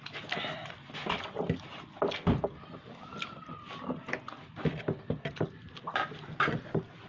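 Close-miked eating sounds: wet chewing, lip smacking and sucking as chicken feet adobo and rice are eaten by hand, in irregular clicks and smacks. A single loud knock about two seconds in.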